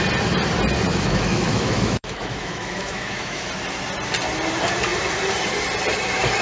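Hankai Tramway streetcars running past close by on street track: a low rumble of wheels and motors that cuts off abruptly about two seconds in, then a second tram passing more quietly with a faint whine.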